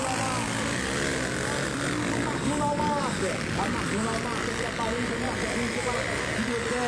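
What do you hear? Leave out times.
Several trail dirt bikes' engines running and revving continuously as they race around a dirt track, mixed with voices.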